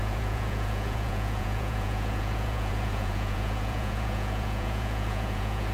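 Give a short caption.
TSUZUMI TDG 50 kVA silent diesel generator, its 4108D four-cylinder water-cooled engine, started from the control panel with the canopy doors open.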